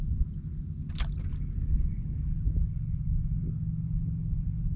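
Insects in the marsh grass giving a steady high-pitched drone, over a low rumble of wind on the microphone. Two short sharp clicks come about a quarter second and about a second in.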